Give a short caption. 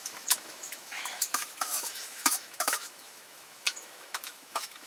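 Metal cooking pots and utensils clinking and scraping, many short irregular knocks and scrapes.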